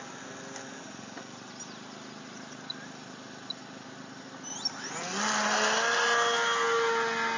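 Electric motor and propeller of a park-flyer RC model plane in flight. It is faint at first. About four seconds in, its whine rises sharply in pitch and grows much louder as the motor speeds up, then holds steady and sags slightly near the end.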